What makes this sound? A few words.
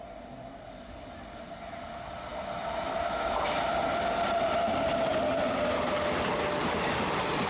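train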